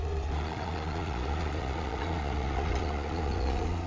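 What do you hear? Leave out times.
Heavy diesel engine of an earthmoving machine running loud and steady, easing off briefly a few times as the load changes.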